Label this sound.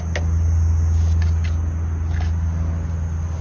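car engine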